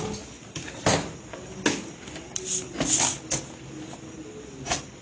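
Handling noise as a plastic laptop is turned over and its lid opened on a table: a scatter of irregular clicks and knocks, with a short scrape in the middle.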